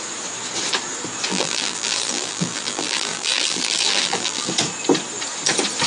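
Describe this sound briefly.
A wet dog rolling and squirming on bath towels over a wooden deck: irregular rustling and scrabbling of fabric.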